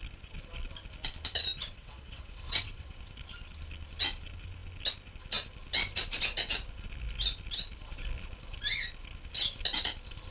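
Rosy-faced lovebirds giving short, high-pitched chirps, singly and in quick runs. There is a fast burst of about seven calls around five and a half seconds in and another cluster near the end.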